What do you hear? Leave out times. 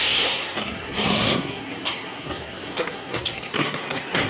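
Fully automatic four-cavity PET bottle blow moulding machine running through its cycles.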